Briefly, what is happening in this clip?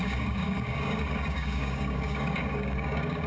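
Hexacopter's six BP Hobbies brushless motors spinning 12x3.8 props, heard from the onboard camera as a loud, steady buzzing drone. Its pitch wavers up and down as the motor speeds change.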